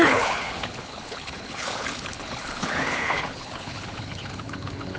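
Water swishing as a small boat is rowed: two soft swishes of the oar in the water, one at the start and one about three seconds in.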